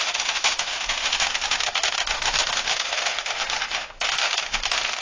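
Fast, continuous typing on a computer keyboard: a dense stream of clicks, with a brief pause about four seconds in.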